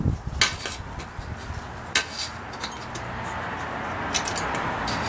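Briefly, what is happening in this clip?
A thin metal rod scraping and clinking in a small cut hole in a steel water expansion tank: a few sharp metallic clicks.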